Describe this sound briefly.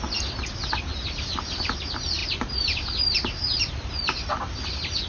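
Chicks peeping.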